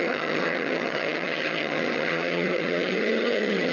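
Rallycross car engines running hard at high revs, their pitch rising and falling as they accelerate and lift.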